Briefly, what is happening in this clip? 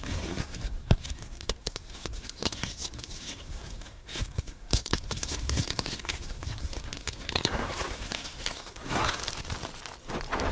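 Blocks of dyed gym chalk being crushed and crumbled by hand: continuous crunchy crackling, with frequent sharp snaps as chunks break apart in the fingers.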